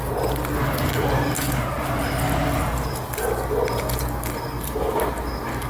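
Cardboard robot toy being handled and folded by hand: light scattered paper rustles, creaks and small clicks from the cardboard parts, over a steady low hum.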